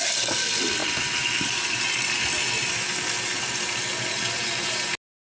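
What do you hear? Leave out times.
Native frogs frying in hot cooking oil in an electric pot, a steady sizzle.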